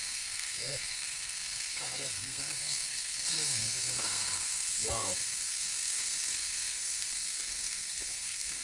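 Whole fish frying on a flat iron tawa, a steady hissing sizzle. A voice says "wow" about halfway through.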